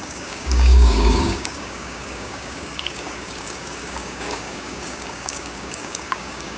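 A dog's short low growl about half a second in, lasting about a second. After it, only faint small clicks as the dogs nibble at food held in fingers.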